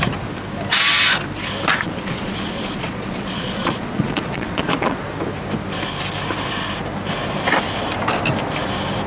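Hand tools and small parts being handled during engine-bay work: a brief rasping hiss about half a second in, then scattered sharp clicks and light taps.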